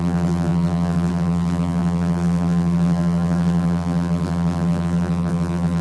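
Steady rain falling, over a constant low mechanical hum.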